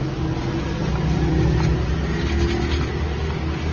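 Handling and rubbing noises as a plastic camcorder body is turned in the hands and wiped with a cloth, over a low steady rumble.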